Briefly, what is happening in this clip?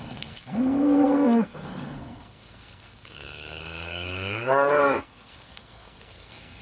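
Hereford beef cows mooing: about six loud, drawn-out moos one after another.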